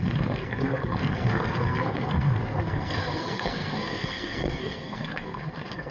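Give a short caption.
Underwater bubbling and gurgling with scattered faint clicks.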